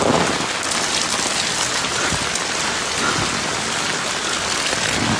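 Steady moderate rain falling on a wet paved street and pattering on an umbrella held overhead.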